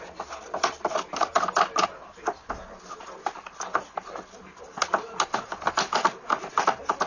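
Irregular light clicks and clacks of hands working the tailstock of a small wood lathe and taking off the turned workpiece, in two busy clusters.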